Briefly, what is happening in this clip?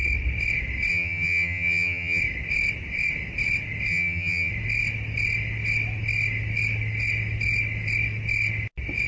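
Insects chirping in an even, rapid pulsing rhythm.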